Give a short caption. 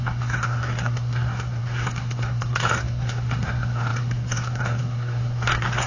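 Typing on a computer keyboard: scattered key clicks over a steady low hum.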